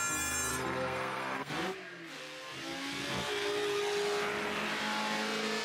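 Race car engines revving hard, the pitch swooping up and down and then holding a steady high drone as the cars race flat out.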